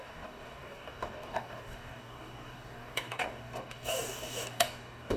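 Light clicks and taps of parts being handled, then a cordless impact driver spins a bolt on the small engine's shroud for about half a second, followed by a sharp click and a knock near the end.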